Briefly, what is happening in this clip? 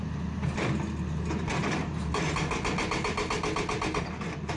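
Tata Hitachi excavator's diesel engine running steadily while its hydraulic rock breaker hammers rock in bursts of rapid blows, with scattered single knocks between bursts.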